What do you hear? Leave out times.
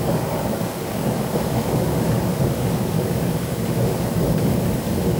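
Rolling thunder from a supercell thunderstorm.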